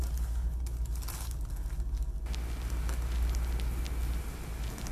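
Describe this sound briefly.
Scissors snipping through a plastic poly mailer, the thin plastic crinkling and rustling as it is cut and handled.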